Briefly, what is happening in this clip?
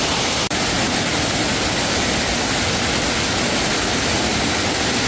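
Steady, even rush of water.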